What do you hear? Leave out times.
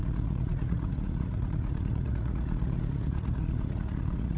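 Boat's outboard motor running steadily at low trolling speed, a constant low engine drone with no change in revs.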